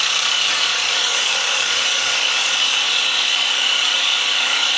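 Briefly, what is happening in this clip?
CNC wood turning lathe cutting a spinning wooden blank: a steady, loud, high-pitched cutting noise.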